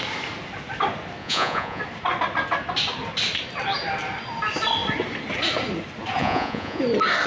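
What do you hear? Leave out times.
Free-range chickens clucking and calling as they forage.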